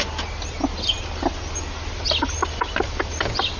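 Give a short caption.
Broody chicken hen clucking in a run of short repeated notes, with faint high peeps from her Temminck's tragopan chicks.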